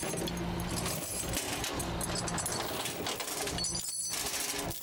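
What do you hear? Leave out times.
Steel tow chains and J-hooks clanking and rattling as they are dug out of a metal truck-bed toolbox. Beneath them is the steady hum of an idling truck engine.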